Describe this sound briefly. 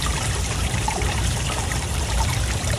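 Water trickling steadily into an aquarium, splashing lightly onto the surface.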